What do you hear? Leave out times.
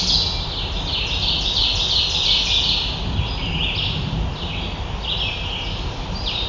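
Songbirds singing: a steady run of short, high chirps from several birds.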